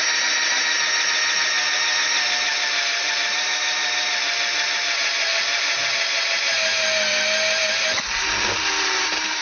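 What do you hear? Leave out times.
Cordless drill running under load as it cuts a hole through the wall of a plastic water tank for a ball valve.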